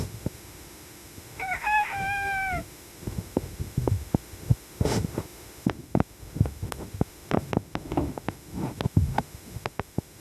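Bantam rooster crowing once, about a second in: a short crow of a few quick notes ending in a held note that drops slightly in pitch. After it comes a run of sharp clicks and knocks, several a second.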